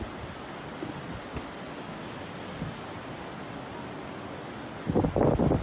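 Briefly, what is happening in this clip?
Wind buffeting a phone's microphone in irregular gusts, over a steady rushing hiss of open-air noise.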